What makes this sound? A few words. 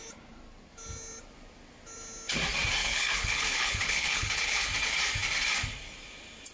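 engine cranking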